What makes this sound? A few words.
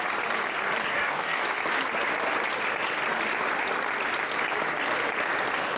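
applause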